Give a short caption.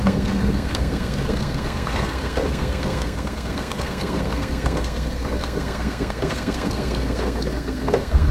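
Heavy thunderstorm rain falling and pattering on a window pane.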